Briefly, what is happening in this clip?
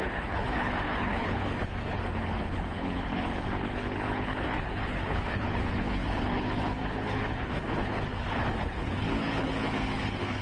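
Motorcycle engine heard on board, its pitch rising and falling again and again as it accelerates and eases off.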